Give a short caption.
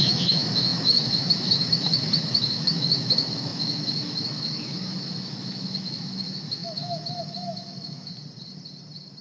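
Night-time nature ambience: crickets chirring steadily and high, with a few lower chirping calls, the first several dropping in pitch.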